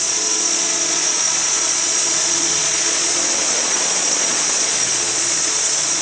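Align T-Rex 450 SE V2 electric RC helicopter in flight: a steady, loud, high-pitched whine from its motor and drive, with the rotor's lower hum wavering slightly in pitch as it manoeuvres.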